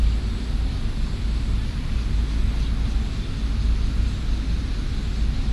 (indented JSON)
{
  "title": "煉油廠南門綠地, Taoyuan Dist. - Next to the refinery",
  "date": "2017-07-27 07:01:00",
  "description": "Next to the refinery, traffic sound, birds sound, dog",
  "latitude": "25.03",
  "longitude": "121.31",
  "altitude": "87",
  "timezone": "Asia/Taipei"
}